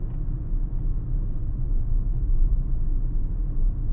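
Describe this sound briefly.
Renault ZOE R110 electric car driving in town, heard from inside the cabin: a steady low rumble of tyres and road, with no engine note.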